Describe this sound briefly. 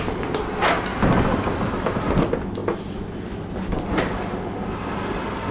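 Whirlpool side-by-side refrigerator being pushed back into place.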